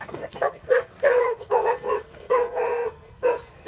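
Dog barking in a quick run of short barks, about two to three a second, at a stuffed toy tiger dangled on a stick.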